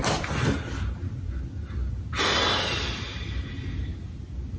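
A man's long breathy exhale, a sigh blown out about two seconds in and fading over about a second. Before it, near the start, comes a single sharp click.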